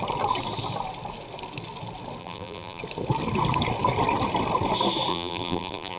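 Muffled underwater water noise, gurgling and crackling, growing louder about three seconds in.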